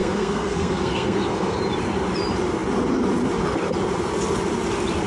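Honey bees buzzing around an opened hive: a faint, steady hum, with one light click about three and a half seconds in.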